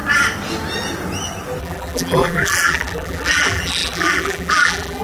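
A crow cawing repeatedly, short calls about once a second.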